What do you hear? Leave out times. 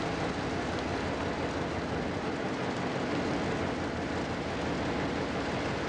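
A passenger ship's engine running steadily while under way, mixed with the rush of water along the hull.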